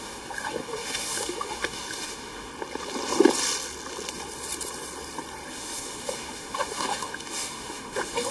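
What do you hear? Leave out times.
Hooked brown trout splashing and thrashing at the water's surface as it is played in to the bank, in irregular splashes.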